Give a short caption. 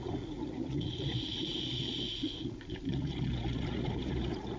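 Scuba diver breathing through a regulator underwater.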